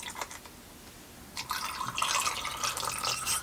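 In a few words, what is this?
pouring liquid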